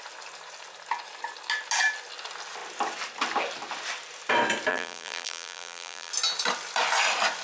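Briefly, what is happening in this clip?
Mapo zucchini and pork simmering and sizzling in a frying pan.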